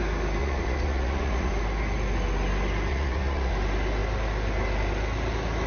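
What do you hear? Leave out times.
Komatsu D20P crawler bulldozer's diesel engine running steadily while the dozer works soil.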